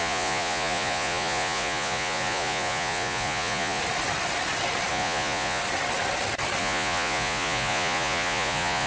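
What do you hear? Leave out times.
Horizontal band sawmill running, its blade cutting lengthwise through a large squared timber.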